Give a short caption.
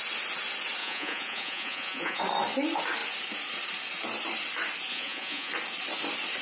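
Boiled chickpeas and their cooking water sizzling in a hot kadhai of fried onion-spice masala.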